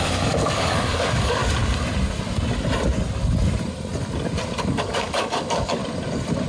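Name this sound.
truck engine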